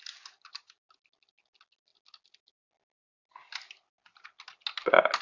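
Computer keyboard typing: faint, scattered key clicks in short runs, with a denser, louder patch near the end.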